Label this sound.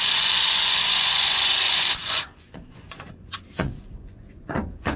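press tool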